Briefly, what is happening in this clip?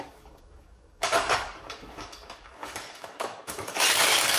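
Clicking and rattling of hand tools and mounting hardware as a plastic front fender is bolted onto a motorcycle's fork.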